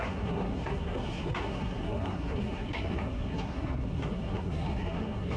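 Steady low rumble in a busy glass-roofed hall, with irregular sharp clacks about once a second.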